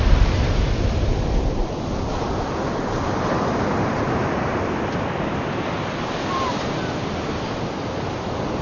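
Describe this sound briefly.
Surf breaking and washing up a sandy beach.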